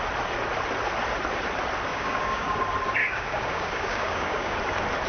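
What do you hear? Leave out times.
Shallow river water flowing steadily, with small birds calling over it.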